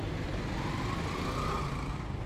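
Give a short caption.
Road traffic noise: motor vehicles running close by, a steady low rumble.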